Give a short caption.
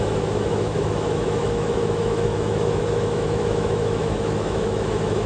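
Single-engine Cessna's piston engine and propeller droning steadily, heard from inside the cockpit during the approach to land.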